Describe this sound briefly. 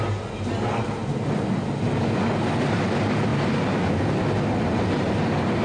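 London Underground 1992-stock tube train running in tunnel, heard from inside the carriage.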